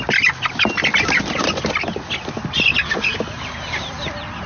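Flock of young Cornish cross meat chicks peeping, many short high cheeps overlapping. Handling knocks and rustles come with them, busiest in the first couple of seconds as the birds are lifted from the tub.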